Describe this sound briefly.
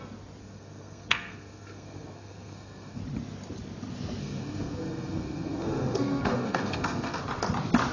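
Snooker break-off: a click as the cue strikes the cue ball.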